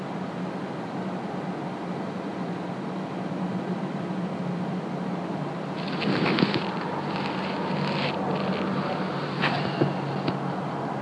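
Chevy Colorado pickup's engine idling, heard as a steady low hum inside the cab. Faint rustling comes about halfway through, and a light click follows later.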